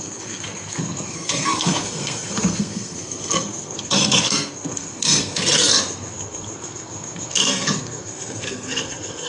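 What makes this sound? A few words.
spoon in pot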